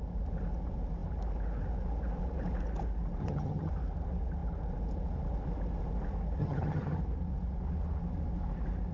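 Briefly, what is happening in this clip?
Wind buffeting the microphone of a bicycle-mounted camera while riding along an asphalt road: a steady, loud low rumble that does not let up.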